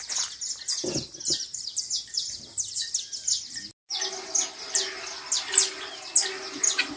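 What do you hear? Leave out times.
Many small birds chirping all around, dense and overlapping.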